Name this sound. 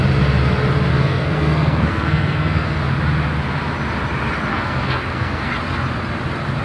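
engine noise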